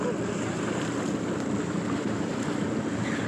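Steady rush of wind across a phone's microphone, mixed with water rushing along the hull of a motorboat cruising across a lake.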